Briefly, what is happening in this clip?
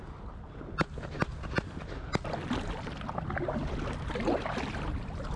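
Shotgun shots.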